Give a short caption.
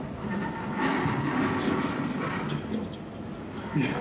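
Mechanical jellyfish automaton running: its cams, shafts and acrylic rings clatter and rattle in repeated surges, with a faint steady tone underneath.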